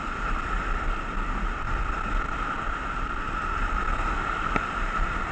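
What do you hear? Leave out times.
Whitewater rapids rushing steadily around a kayak, with the splash of paddle strokes.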